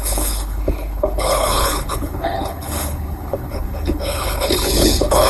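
Drawing strokes scratching on paper: a few short scratchy passes, near the start, about one and a half seconds in and again near the end.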